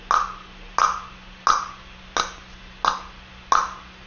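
A man clicking his tongue: six sharp pops in a steady rhythm, about one every 0.7 seconds, as part of a tongue-loosening vocal exercise.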